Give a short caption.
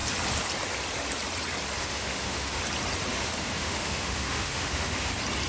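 Hot-spring water flowing steadily into an open-air stone bath, a continuous splashing trickle, with a low rumble underneath.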